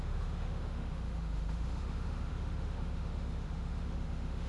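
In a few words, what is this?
van engine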